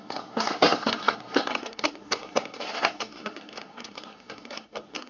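Point-foot biped robot's feet stepping over stones and dry fallen leaves: irregular crackling and tapping, dense at first and thinning out in the last couple of seconds.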